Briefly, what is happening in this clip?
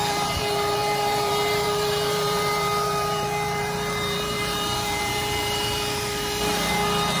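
Vacuum cleaner running with a steady whine over a rushing hiss of air, its hose sucking rainwater out of a flooded car's soaked floor carpet.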